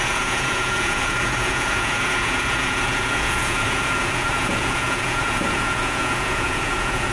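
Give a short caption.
Chapman Hydroscope telescopic camera crane running almost silently.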